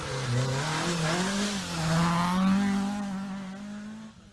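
Rally car engine revving hard as the car pulls out of a corner and accelerates away. The pitch climbs and drops at the gear changes, then the engine fades off into the distance near the end.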